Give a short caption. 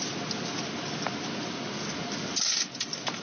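Steady machinery hum at a car wash, heard from inside a car, with several sharp clicks and jingling rattles scattered through it.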